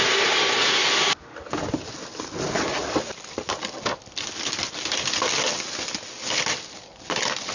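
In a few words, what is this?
vacuum cleaner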